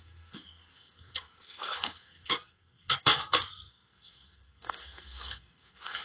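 Metal kitchenware knocking and clinking as wheat flour is tipped from a steel tin into an aluminium pot. A few sharp clanks come about three seconds in, and a rustling hiss follows near the end.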